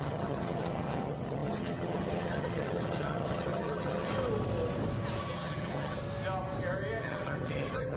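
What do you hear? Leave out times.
North American T-6 Texan trainers flying low over the airfield, their radial engines droning.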